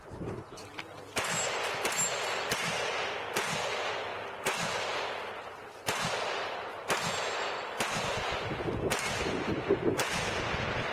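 Glock pistol fired in a string of about a dozen single shots, roughly one a second at an uneven pace, each shot trailing off in a long echo.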